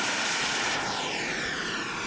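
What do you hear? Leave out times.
An aircraft flying past.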